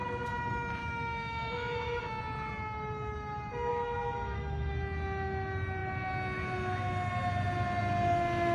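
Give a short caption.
Fire truck siren sounding one long tone whose pitch falls slowly and steadily.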